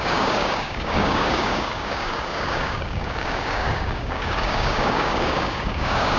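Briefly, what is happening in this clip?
Wind rushing over the microphone at skiing speed, mixed with Rossignol Hero slalom skis hissing and scraping over groomed packed-powder corduroy.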